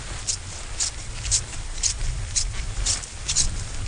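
Fishing line being pulled hand over hand up through an ice-fishing hole: short, scratchy swishes about twice a second, evenly spaced, over a low steady rumble.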